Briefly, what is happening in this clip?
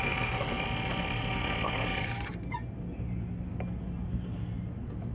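JB Eliminator vacuum pump running steadily as it evacuates an air-conditioning system.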